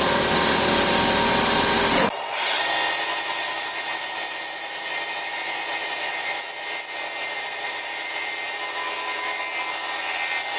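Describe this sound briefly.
Fly cutter in a milling machine spindle facing a series of blocks, pallet wood first and a two-part polymer block last.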